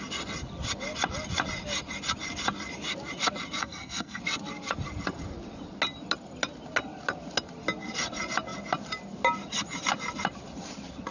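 A small knife shaving and splitting a thin bamboo strip: scraping with many sharp, irregular clicks and cracks of the wood.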